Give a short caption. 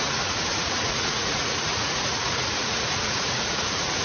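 Small waterfall cascading over rock ledges into a pool.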